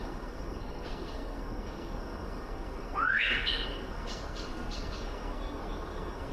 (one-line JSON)
{"title": "Vunisea-Namara Road, Kadavu Island, Fidschi - Forest on Kadavu at ten in the morning", "date": "2012-06-28 10:00:00", "description": "Recorded with a Sound Devices 702 field recorder and a modified Crown - SASS setup incorporating two Sennheiser mkh 20 microphones.", "latitude": "-19.04", "longitude": "178.17", "altitude": "120", "timezone": "Pacific/Fiji"}